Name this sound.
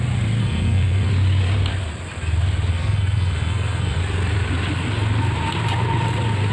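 engine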